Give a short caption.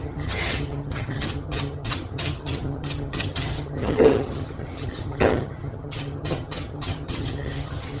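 Crumpled bubble wrap crinkling as it is dabbed and twisted over paint, a quick irregular run of small crackles.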